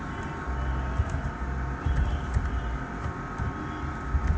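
Computer keyboard typing: scattered light key clicks over a low background rumble.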